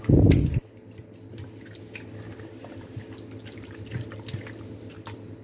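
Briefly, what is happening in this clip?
A hand squelching raw beef cubes through a wet yogurt-and-spice marinade in a bowl: irregular squishing and splatting, with a few louder dull thumps, over a steady low hum.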